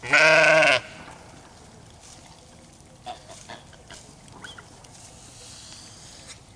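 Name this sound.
sheep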